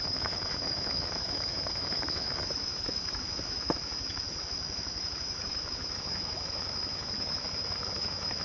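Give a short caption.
Fish and vegetables cooking in a wok over a wood fire, with a few sharp clicks of the wooden spatula against the pan.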